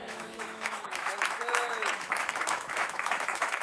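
Church congregation applauding, a dense patter of many hands clapping, with a few faint voices calling out in the first two seconds.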